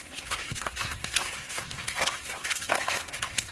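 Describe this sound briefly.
Shallow water splashing and trickling as hands scoop prawns and small fish from a drawn net, with many quick, irregular splashes and drips overlapping.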